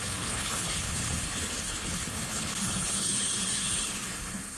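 Electric hand mixer switched on, its motor whining up to speed, then running steadily as the beaters whisk a yolk, sugar and citrus mixture in a glass bowl. It eases off near the end.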